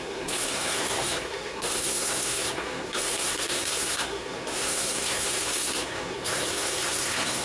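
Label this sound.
scraping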